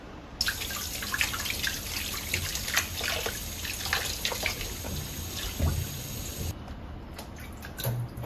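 Kitchen tap running into a plastic basin of vegetables in a stainless-steel sink, with splashing as hands rinse them. The water cuts off suddenly about three-quarters of the way through, followed by a few light knocks as the washed vegetables are handled.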